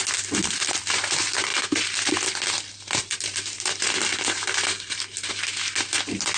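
Clear plastic zip bags of diamond-painting drills crinkling as they are handled, in irregular bursts that die down near the end.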